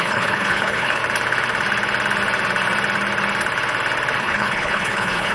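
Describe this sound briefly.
Steady mechanical running noise of a 16 mm film projector, a constant whirr with hiss and a low pulsing hum, unchanged throughout; the film itself is silent.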